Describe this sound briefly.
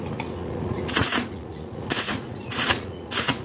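Stick (arc) welding electrode on thin square steel tube.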